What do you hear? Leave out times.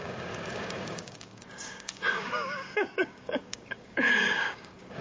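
Long, steady breaths blown again and again into a smoking grass tinder bundle that holds a bow-drill ember, coaxing it towards flame, with short pauses for breath between blows.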